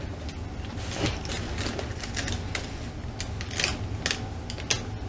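Cardboard pizza boxes being handled and held up, giving irregular light clicks and taps over a low steady hum.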